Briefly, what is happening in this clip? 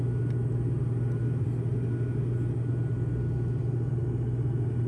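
The engines and propellers of an ATR turboprop airliner, droning steadily in flight, heard inside the passenger cabin. The drone is a loud, low, even hum with a faint high whine over it.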